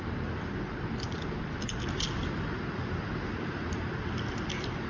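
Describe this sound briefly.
Light clicks and ticks of a small die-cast model car being handled in the fingers.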